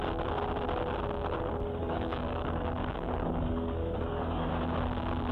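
A 50cc gasoline engine on a Wilga scale RC tow plane running steadily on the ground, heard close up through a camera mounted on the aircraft.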